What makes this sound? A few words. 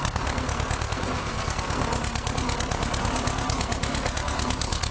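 tractor engine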